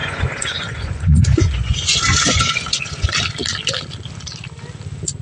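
Curry bubbling in a karai, then a thud about one and a half seconds in and the thick fish-and-potato curry sliding and slopping out of the pan into a steel bowl, followed by a few light clinks as it settles.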